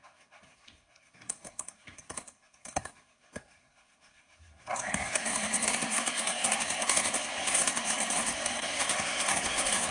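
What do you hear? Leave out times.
Electric hand mixer beating egg-white meringue in a glass bowl, mixing in the gel food colouring: a steady motor whine with the beaters whirring.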